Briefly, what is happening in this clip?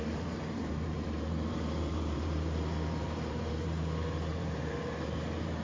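Bobcat S770 skid-steer loader's diesel engine running steadily as the machine moves hay bales.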